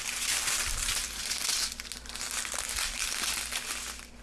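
Small plastic bags of diamond-painting drills crinkling and rustling as they are picked up and handled: a dense, unbroken run of quick crackles.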